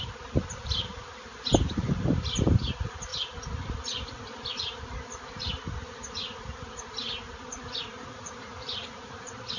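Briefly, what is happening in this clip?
Honeybee swarm humming: a steady drone from the mass of bees flying around the swarm cluster on the branch.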